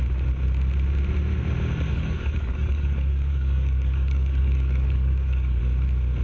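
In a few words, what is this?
motorcycle engine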